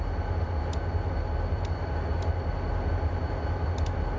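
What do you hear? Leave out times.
Freight train rolling past: a steady heavy rumble with a faint steady whine and repeated short clicks of wheels over rail joints.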